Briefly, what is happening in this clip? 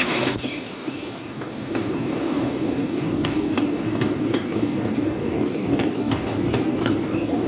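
Electric locomotive and its train of passenger coaches rolling past, the wheels clicking rhythmically over rail joints over a steady rumble.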